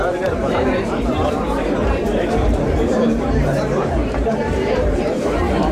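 Crowd chatter: many voices talking over one another in a crowded room, at a steady level with no single voice standing out.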